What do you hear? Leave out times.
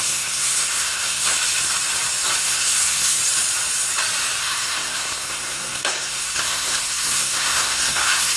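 Gas cutting torch hissing as it cuts through a steel bar.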